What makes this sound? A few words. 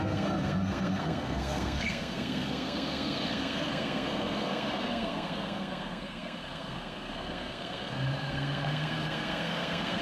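truck engine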